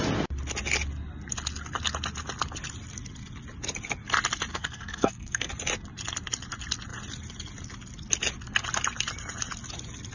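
A white domestic duck biting and tearing at lettuce leaves with its bill, making quick, irregular crisp crunches, some of them louder snaps.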